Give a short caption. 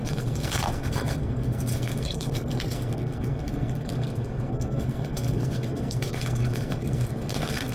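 A foil trading-card pack being torn open and crinkled by hand, with irregular crackles.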